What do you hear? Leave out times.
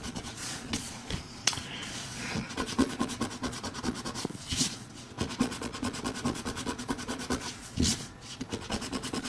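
A coin scratching the latex coating off a paper scratch-off lottery ticket: quick rasping strokes, with a few short pauses and the odd sharp click.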